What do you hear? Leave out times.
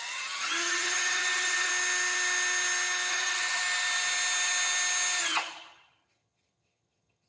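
A 20V cordless drill/driver running free with an empty chuck, its motor and gearbox whining and winding up in pitch each time the trigger is pulled.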